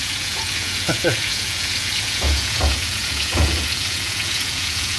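Flour-dusted pieces of pollock shallow-frying in oil in a frying pan, a steady sizzle, with a few soft knocks around the middle.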